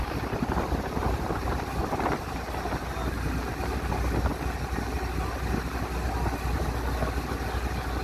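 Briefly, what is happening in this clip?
Ferry engine running with a steady low rumble, and the wake's water rushing alongside the hull.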